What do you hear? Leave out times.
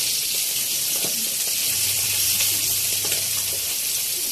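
Whole mudskippers (nivti fish) shallow-frying in hot oil on a tawa: a steady sizzling hiss with a few faint crackles.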